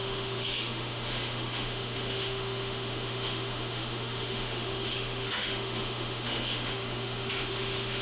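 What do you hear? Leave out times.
Steady low hum in a machine shop, with scattered light metallic clinks and taps of tools being handled at the mill.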